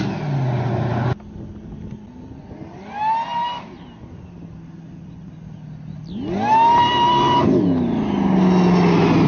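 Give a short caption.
Supercharged V8 cars revving and accelerating hard, the engine pitch climbing in repeated sweeps.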